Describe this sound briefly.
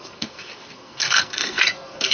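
Steel bricklaying trowel scraping and spreading cement mortar along a brick course, with bricks knocked and set into the mortar.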